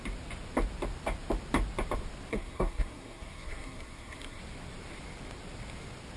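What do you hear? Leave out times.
Kayak paddle strokes.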